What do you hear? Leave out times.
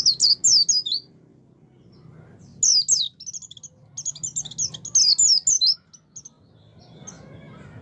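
A white-eye (pleci) in high breeding excitement singing.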